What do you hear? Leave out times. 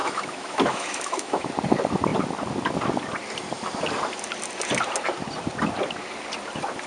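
Choppy sea water lapping and splashing irregularly against the hull of a small boat, with some wind on the microphone.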